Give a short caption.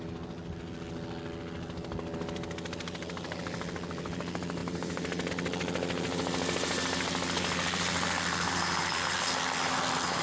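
Bell 206 JetRanger III helicopter flying low past, its two-bladed main rotor and Allison 250 turboshaft making a steady droning hum.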